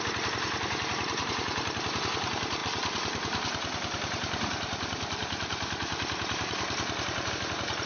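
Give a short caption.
Engine of a homemade grass-cutting machine built on a car differential, running steadily as the machine drives through tall grass, with a fast, even firing beat.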